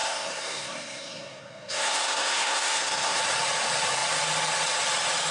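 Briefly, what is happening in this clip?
A power tool working wood, making a steady, hissing grind.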